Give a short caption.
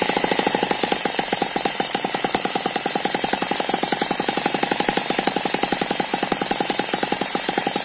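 Eachine ET9 miniature single-cylinder four-stroke gasoline engine running, a rapid, even stream of firing pulses.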